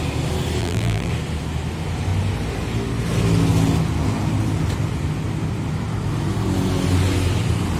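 Street traffic of motor scooters and cars passing close by, a steady mix of small engines and tyre noise that swells and fades as each vehicle goes past.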